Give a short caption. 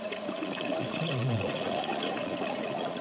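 Scuba diver breathing through a regulator underwater.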